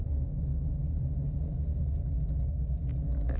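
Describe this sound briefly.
Wind rumbling over a bike-mounted action camera's microphone while riding a road bike along a paved lane.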